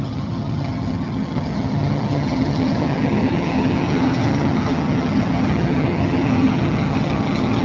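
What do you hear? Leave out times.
Road traffic: cars driving past on a city street with engine hum and tyre noise.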